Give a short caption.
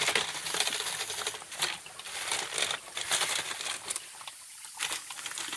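Toy RC crawler's plastic roller wheels clicking, rattling and scraping irregularly as it climbs over wet rock and loose pebbles, with creek water trickling.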